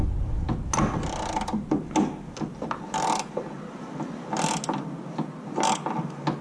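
Ratchet wrench clicking in short runs about a second apart as it turns the alternator's adjustment bolt clockwise, drawing the alternator over to tighten the stretched, squealing alternator and AC belt.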